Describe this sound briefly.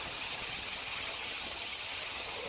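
Arc welding on a rusty steel beam: the arc gives a steady hiss as the bead is laid.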